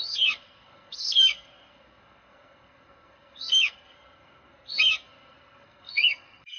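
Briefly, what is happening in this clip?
Eagle calling.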